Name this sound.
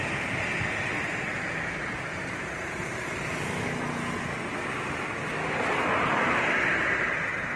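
motor vehicle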